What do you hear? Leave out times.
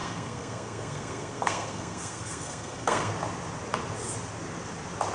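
Chalk on a blackboard while equations are written: a few sharp taps and short scratchy strokes.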